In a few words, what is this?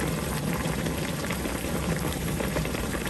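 boiling pot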